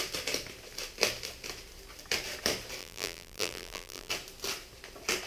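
Pocket knife slicing through a foam pool noodle at a diagonal: an irregular series of short cutting strokes, a few each second.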